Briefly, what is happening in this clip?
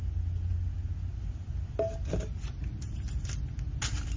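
Small metal parts being handled on a workbench as a wire wheel brush is fitted onto its arbor shaft: clicks and scrapes, one loud knock, and short spells of rapid rattling, over a low steady hum.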